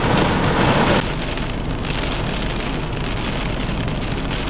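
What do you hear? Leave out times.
Heavy wind-driven rain pouring down in a severe thunderstorm, a steady hiss.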